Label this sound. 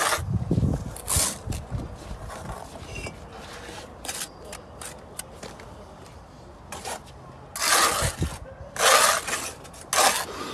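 trowel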